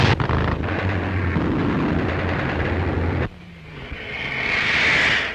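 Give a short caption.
Aircraft engines droning.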